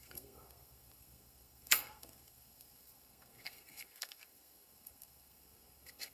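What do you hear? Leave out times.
A small tool scraping pressed gold eyeshadow out of a compact palette and smearing it onto glue.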